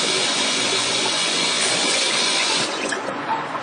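Tap water running into a bathroom sink and over a hand, shut off about three seconds in.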